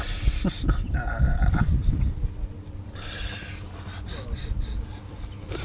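A young dog growling playfully as a hand plays with it, with a short whine about a second in; the sounds die down in the second half.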